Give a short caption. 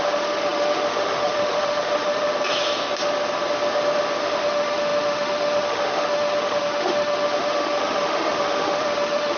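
Steady hiss and hum of TIG welding equipment running while stainless steel spoons are tack-welded.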